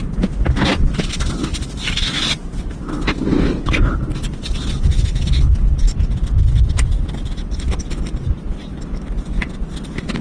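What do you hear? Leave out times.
Paper towel rustling and rubbing against a hydraulic disc brake caliper as it is wiped clean, a strip of paper drawn through the pad slot, with scattered light clicks of the caliper being handled.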